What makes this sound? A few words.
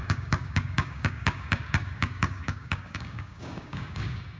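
basketball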